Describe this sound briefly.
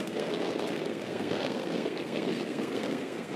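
Steady jet roar from the Frecce Tricolori's nine-ship formation of Aermacchi MB-339 jets passing overhead, mixed with wind buffeting the microphone.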